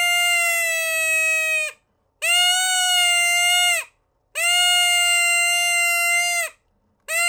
Sound effects > Objects / House appliances
HORNCele-Blue Snowball Microphone, CU Predator Call or High Pitched Party Horn Nicholas Judy TDC
A predator call or a high-pitched party horn.